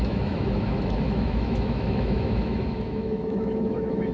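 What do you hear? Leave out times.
Airbus A320neo jet engines at takeoff thrust, heard inside the cabin: a steady loud roar with a few held tones over the rumble of the takeoff roll.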